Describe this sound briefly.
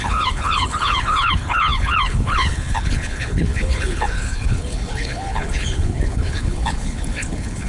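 A flock of water birds, gulls among them, calling.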